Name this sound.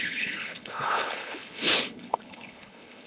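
breathing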